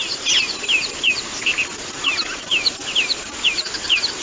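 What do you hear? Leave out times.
Wild birds chirping and calling: many short, quick falling chirps repeating throughout.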